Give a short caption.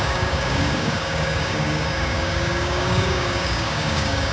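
Double-decker bus running along the road, heard from its upper deck: a steady low engine drone with road noise, and an engine note that rises and falls a few times as it pulls and changes gear.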